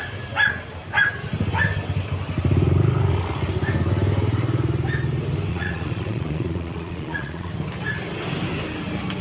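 A dog barks sharply about five times in quick succession, then fainter barks come now and then. From about two and a half seconds in, a motorcycle engine runs steadily.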